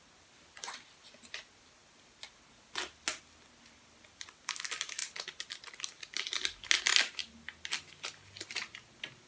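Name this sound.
typing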